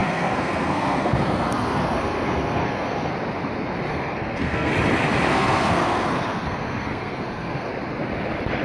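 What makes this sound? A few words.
ocean waves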